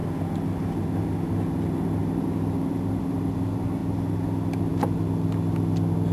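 An engine running steadily at a low, even pitch, growing louder as it comes closer. A few light clicks sound over it, the sharpest about four and a half seconds in.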